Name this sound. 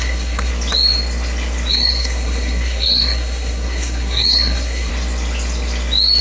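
woodpecker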